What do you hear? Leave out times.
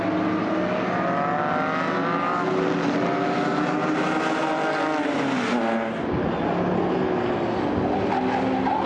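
Jaguar E-type race car's straight-six engine under hard acceleration, its note rising through each gear with short breaks at the upshifts and falling back on lifts and downshifts as the car laps.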